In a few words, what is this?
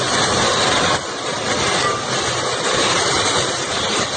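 sizzling milk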